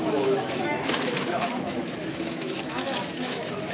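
Voices in a busy street, with a thin paper sweet bag crinkling as it is handled and opened.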